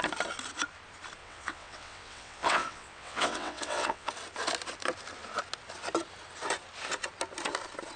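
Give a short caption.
Thin wooden boards clacking and knocking together as a small slot-together wooden camp table is handled and assembled, in irregular sharp knocks.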